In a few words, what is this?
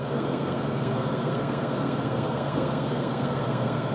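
boat engine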